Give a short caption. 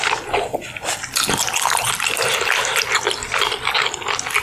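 Close-miked eating: biting into and chewing seafood thickly coated in creamy sauce, with wet mouth sounds and a dense run of small clicks.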